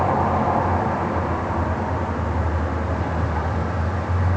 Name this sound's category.
Soundscapes > Urban